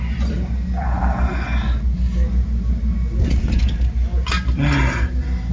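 Steady low rumble of room noise, with rustling and a sharp knock about four seconds in as the phone is handled and moved.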